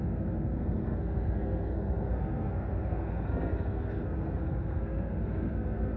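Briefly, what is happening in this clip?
An engine running steadily: an even, low drone whose pitch does not change.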